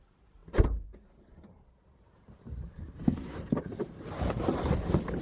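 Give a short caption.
A single sharp thump.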